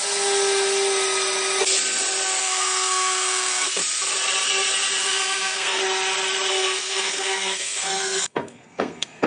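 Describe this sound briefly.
Handheld electric drill running steadily, its hole saw cutting through the plastic wall of a water tank, with a steady motor whine over the cutting noise.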